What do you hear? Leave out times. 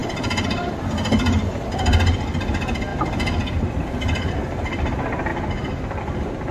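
Busy London Underground station sound: voices of passers-by echoing in a tiled hall, under a steady mechanical rumble of the long escalator being ridden.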